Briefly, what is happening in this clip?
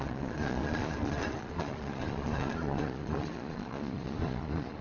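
Articulated low-floor tram (a Helsinki Variotram) rolling past over a junction of tram rails.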